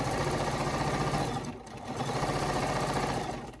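Bernina 505 QE sewing machine stitching fast and evenly during free-motion quilting, run with its BSR stitch-regulator foot. The sound dips briefly just under two seconds in and stops shortly before the end.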